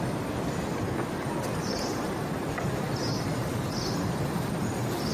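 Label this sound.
outdoor ambience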